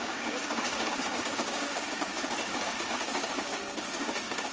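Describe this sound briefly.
Pakistan Railways passenger express passing close by at a modest speed.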